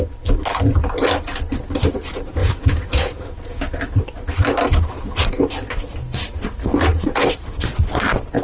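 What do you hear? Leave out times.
Thin 1.2 mm craft wire being wound by hand around a thicker wire frame: irregular small clicks, ticks and scrapes of metal wire on metal.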